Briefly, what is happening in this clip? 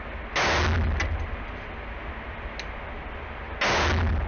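Semi-automatic pistol fired in slow, deliberate single shots at an indoor range.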